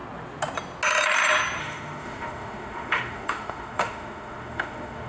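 Metal clinks and clicks from tightening the chain on an ICS 695XL concrete chainsaw, with a hand tool on the front tension screw and the chain against the bar. A louder metallic clatter with a brief ring about a second in, then a few separate light clicks.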